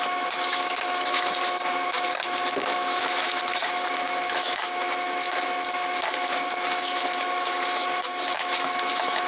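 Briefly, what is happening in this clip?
Staple gun driving staples through a vinyl seat cover into a plywood seat board: a string of sharp snaps at irregular intervals, some in quick runs of several, over a steady background hum.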